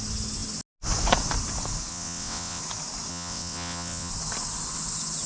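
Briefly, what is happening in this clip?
Insects buzzing steadily in a high, even drone, with a few faint clicks and light steps on gravel.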